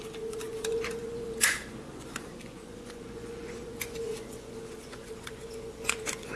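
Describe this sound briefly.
Scattered light clicks and taps of a plastic toy quadcopter body being handled as its battery is taken out.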